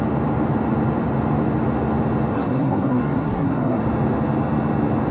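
Airbus A321-200 cabin noise in climb, heard near the wing: the CFMI CFM56-5B engines at climb thrust give a steady engine buzz over an even rush of air, with a steady low droning tone.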